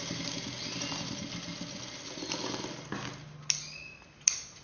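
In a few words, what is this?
sewing machine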